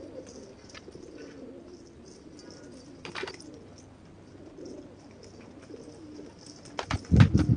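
Domestic pigeons cooing softly, with a few short sharp clicks and a louder knock near the end.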